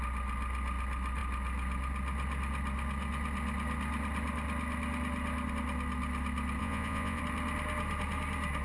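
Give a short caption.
Off-road buggy engine running steadily at idle, picked up close by an onboard camera.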